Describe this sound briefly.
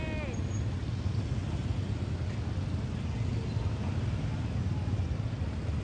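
Motor scooters crawling through a crowded street: a steady low engine drone.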